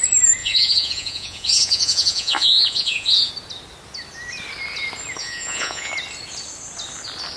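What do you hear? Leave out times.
Small birds chirping and calling again and again, over soft wet squelching of hands mixing thick pakora batter in a pot.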